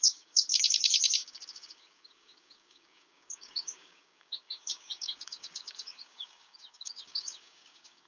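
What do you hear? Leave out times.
Sedge wren singing.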